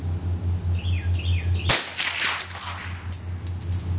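A single shot from a Winchester Model 74 semi-automatic .22 LR rifle about two seconds in: a sharp crack with a short trailing echo. A bird chirps a few times just before the shot.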